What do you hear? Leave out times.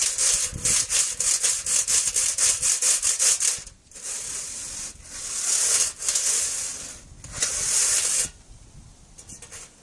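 Soot and burnt tar being scraped out of a stovepipe in quick back-and-forth strokes.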